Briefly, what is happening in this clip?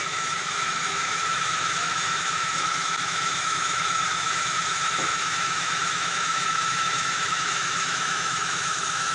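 Vertical band saw cutting lengthwise through a short log: a steady machine noise with a high, steady whine from the blade.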